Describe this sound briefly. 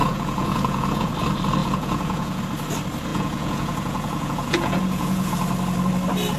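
JCB 3DX backhoe loader's diesel engine running steadily while it digs and loads soil.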